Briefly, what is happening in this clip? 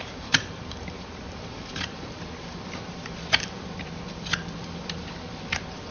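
Hoof knife paring separated hoof wall from a horse's front foot.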